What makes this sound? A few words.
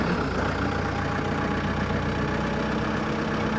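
tractor engine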